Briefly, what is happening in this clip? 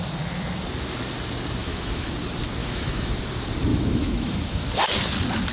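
A golf driver striking a ball off the tee.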